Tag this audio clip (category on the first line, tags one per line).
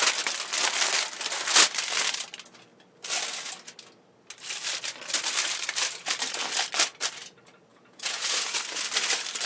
Sound effects > Objects / House appliances
food
crinkle
almuminum
kitchen
foil
handling
prep
metal